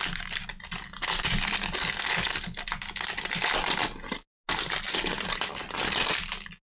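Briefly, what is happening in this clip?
Trading-card pack wrappers crinkling and tearing open, in several rustling bursts with short breaks between them.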